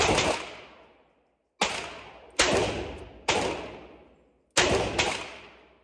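Five shots from a Taurus Judge Public Defender Poly .410/.45 Colt revolver, fired in quick succession over about five seconds. Each report rings on and dies away slowly in the reverberation of an indoor range.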